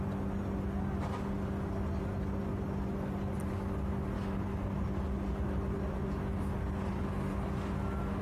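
Steady low outdoor rumble with a constant low hum under it and a couple of faint short sounds.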